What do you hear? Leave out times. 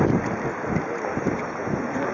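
Wind buffeting the camera microphone in uneven gusts.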